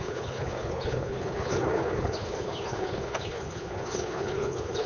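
Small birds chirping: many short, high, sweeping calls scattered irregularly over a steady low background hum of the outdoors.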